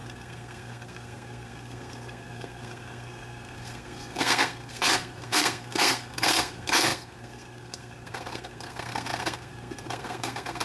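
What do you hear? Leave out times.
Faces of a 3D-printed face-turning icosahedron twisty puzzle being turned by hand, the plastic pieces clacking and scraping. The turns come in runs of several quick clacks with pauses between.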